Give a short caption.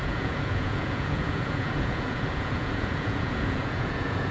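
Steady air and hum inside a car's cabin, from the climate-control fan blowing with the car running.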